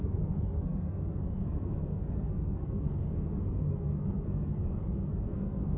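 Steady low rumble of engine and road noise inside the cabin of a car being driven.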